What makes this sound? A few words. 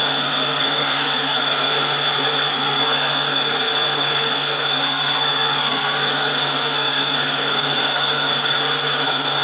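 milling machine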